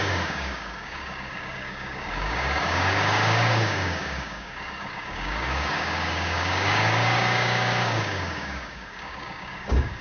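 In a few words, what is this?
diesel engine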